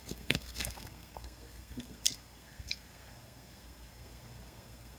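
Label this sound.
chewing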